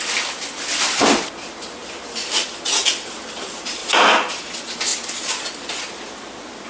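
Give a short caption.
Cabbage being handled on a kitchen counter and its outer leaves peeled off: crisp snapping and rustling, with four sharp knocks against the counter.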